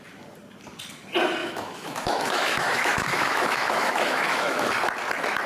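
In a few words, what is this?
audience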